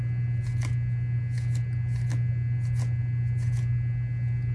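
Baseball trading cards being slid one by one off a stack held in the hand, giving faint, irregular light clicks and rustles, over a steady low hum.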